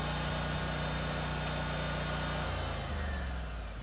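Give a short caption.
Scag Tiger Cat II zero-turn mower's engine running steadily as the mower drives up.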